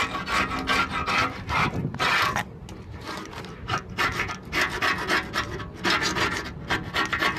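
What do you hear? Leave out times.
Metal hand scraper scraping old paint off a cast iron bench frame in quick, repeated strokes.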